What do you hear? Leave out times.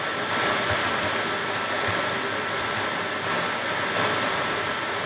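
Steady background hiss from the recording microphone and room, with a faint steady high whine and scattered faint ticks.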